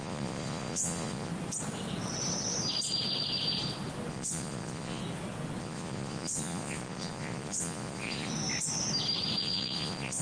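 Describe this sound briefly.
Looped birdsong.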